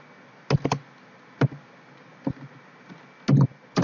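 Computer keyboard keystrokes: about eight separate sharp key clicks at an uneven pace, over a faint steady background hum.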